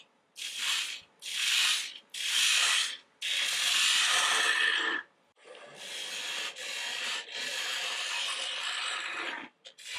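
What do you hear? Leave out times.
A turning gouge cutting green, spalted aspen spinning on a wood lathe, taking a run of passes along the outside of a vase blank.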